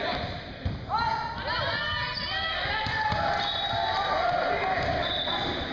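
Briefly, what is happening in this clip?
Volleyball being hit during a rally in a school gym.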